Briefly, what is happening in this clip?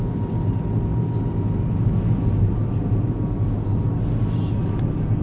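Steady low drone of a car ferry's engines running under way, with a rush of wind and water over it.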